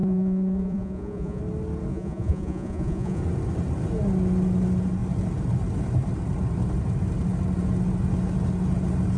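A car's engine heard from inside the cabin at highway speed over steady road rumble. The engine note climbs slowly, drops suddenly at a gear change about four seconds in, and then holds steady.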